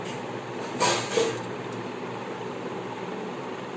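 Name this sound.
serving spoon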